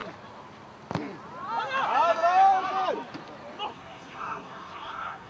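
Voices shouting and calling across a football pitch during open play, loudest in the middle, with one sharp thump just before them.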